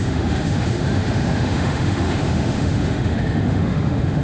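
Loud, steady low rumble of a restaurant's simulated magnitude-8 earthquake as it shakes the dining room.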